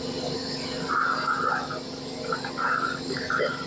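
Portable dental unit's suction running with a steady hum, with short squeaks coming and going from about a second in.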